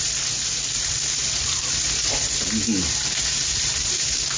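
Seasoned salmon fillets sizzling in melted butter on an indoor electric grill: a steady frying hiss with scattered small pops and crackles.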